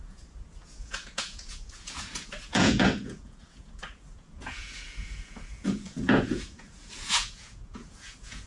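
Knocks, clicks and scraping of hand work as epoxy is poured and spread over a plywood boat floor. The loudest knock comes about two and a half seconds in, with two more about six and seven seconds in.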